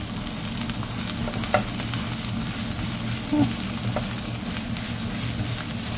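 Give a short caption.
Diced white onions sizzling in oil in a non-stick frying pan, stirred with a spatula. A steady frying hiss with a few short knocks of the spatula against the pan.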